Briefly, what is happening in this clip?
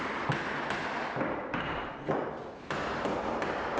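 A hammer tapping a wooden block against oak tongue-and-groove floorboards to drive the strips tight together.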